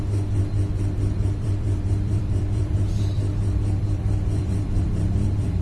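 Steady low hum over an even background noise: room tone.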